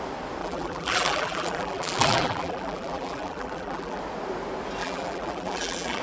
Standing outside the Metal Shop